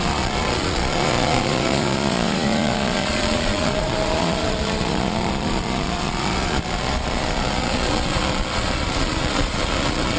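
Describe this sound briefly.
Toyota MR2 race car's mid-mounted engine heard from inside the cockpit, rising in pitch and dropping back repeatedly as it is driven hard through the gears. Under it runs a steady hiss of rain and spray from the wet track.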